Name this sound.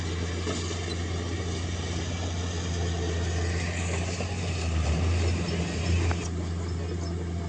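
diesel engine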